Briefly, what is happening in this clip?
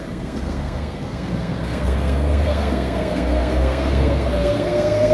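A motor vehicle passing close by.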